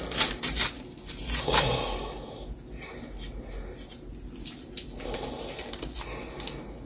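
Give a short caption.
Paper sticker packets being torn open and their contents handled.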